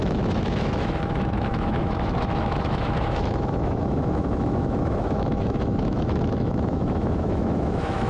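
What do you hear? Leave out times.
Small motorboat's engine running steadily under way, with a constant drone and a steady whine, and wind buffeting the microphone.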